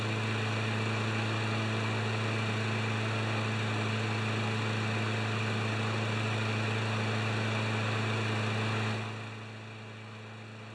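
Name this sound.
lawn mower engine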